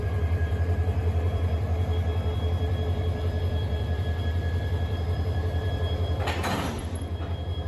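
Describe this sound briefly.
Diesel engine of a KTM Class 25 locomotive running steadily.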